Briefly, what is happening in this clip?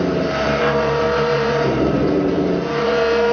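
Improvising ensemble playing dense, layered held tones over a low drone.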